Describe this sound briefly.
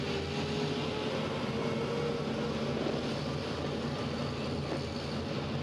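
Steady engine, tyre and wind noise from inside a moving vehicle on the road, the engine's pitch rising and falling slowly with speed.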